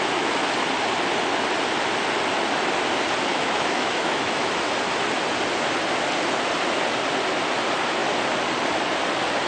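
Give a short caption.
Victoria Falls: a dense, steady rush of falling water.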